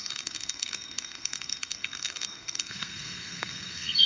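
Outdoor ambience: rapid, scattered crackling clicks over a steady high tone, with a bird chirping briefly near the end.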